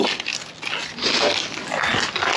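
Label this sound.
plastic bag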